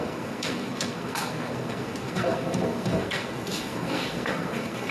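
Irregular small clicks and light metallic clatter of a hand screwdriver working on screws in an aluminium-extrusion frame, about ten sharp ticks spread unevenly, with a short cluster of clinks with a faint ring about two and a half seconds in.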